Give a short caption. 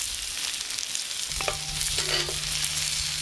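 Hare back straps frying on a hot flat griddle over a wood fire, a steady sizzle.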